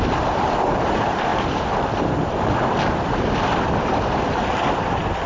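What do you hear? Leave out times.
Steady wind rushing over the microphone, mixed with water washing along the hull of a small sailing yacht under sail, with brief swishes now and then.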